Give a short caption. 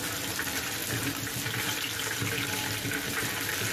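Pomfret fish frying in hot oil in a nonstick pan.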